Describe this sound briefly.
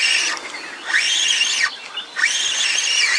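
Spinning reel cranked in about five short bursts while a small hooked fish is reeled in. The gear whine rises and falls in pitch with each burst.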